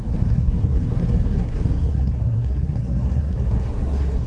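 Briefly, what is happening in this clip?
Victory touring motorcycle's V-twin engine running under way.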